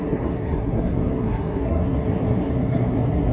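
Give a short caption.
Passenger coaches of a departing SBB InterRegio train, hauled by an Re 460 electric locomotive, rolling past with their wheels running on the rails.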